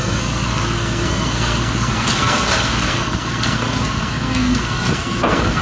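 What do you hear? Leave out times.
Hyundai 140LC-9A excavator's diesel engine running steadily while it tears down a wooden shed.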